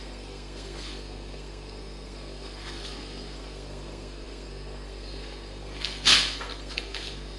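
Clear plastic packaging rustling and crinkling as a cat pushes into it from inside a cardboard box: a few faint rustles, then one loud crinkle about six seconds in, followed by several smaller crackles.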